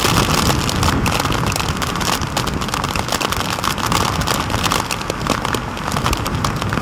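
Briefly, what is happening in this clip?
Tropical-storm wind and heavy rain: a steady, loud roar with the wind buffeting the microphone in gusts, and raindrops crackling against the camera's waterproof housing.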